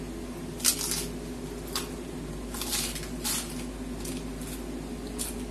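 Crisp crunching of a shrimp-topped corn tostada being bitten and chewed: a sharp crunch about a second in, then a string of smaller crunches, over a steady low hum.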